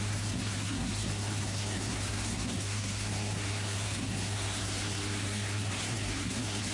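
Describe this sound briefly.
Willys Jeepster's Lightning flathead six-cylinder engine idling steadily.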